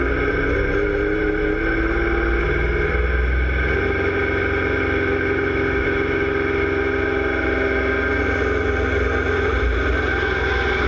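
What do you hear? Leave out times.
Deutz-Fahr X710 pulling tractor's diesel engine under full load through a pull, heard from the tractor.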